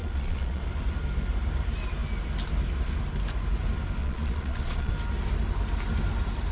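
Steady low rumble aboard a small fishing boat moored at a harbour quay, with a few light clicks and knocks. It starts abruptly just after the beginning.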